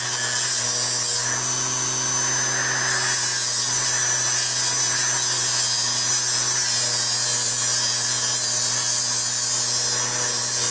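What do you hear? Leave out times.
Small variable-speed bench polisher's electric motor running steadily with a high whine.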